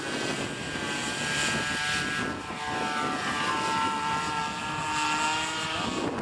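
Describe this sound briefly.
Engine and propeller of a radio-controlled model airplane.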